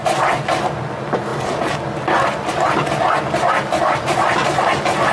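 A spatula stirring and scraping thick cashew-and-sugar kaju katli paste in a non-stick pan, in repeated squelching strokes about two or three a second, with a brief lull early on. The paste is thickening as it cooks and is beginning to gather together.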